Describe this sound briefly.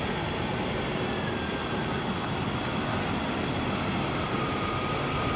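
A car's engine running as the car drives slowly up and comes to a stop, over a steady hiss. The sound grows slightly louder as it approaches.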